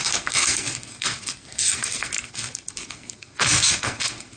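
Clear cellophane packets of scrapbook embellishments and a sticker sheet crinkling as they are handled and shuffled, with a louder rustle about three and a half seconds in.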